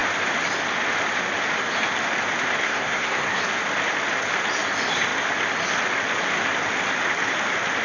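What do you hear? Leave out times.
Heavy tropical rain pouring steadily, a dense even hiss of rain on leaves and surfaces with scattered drips from the eaves.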